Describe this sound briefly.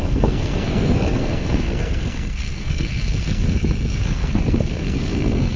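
Wind buffeting the microphone of an action camera on an Oggi Agile Pro mountain bike riding fast down a dirt forest trail, with tyre noise and bike rattle underneath.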